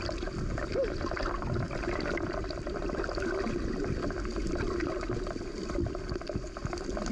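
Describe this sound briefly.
Swimmer moving through the water.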